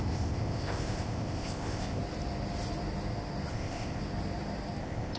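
A few faint knocks as a wooden pole target is stood up on a wooden pallet, over a steady low background hum.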